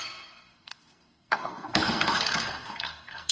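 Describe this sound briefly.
A hand hammer strikes a steel rod on a steel anvil in quick runs of ringing blows separated by pauses.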